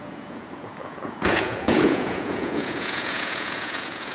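Aerial fireworks shells exploding: two sharp bangs about half a second apart, followed by a lingering hiss as the burst burns out.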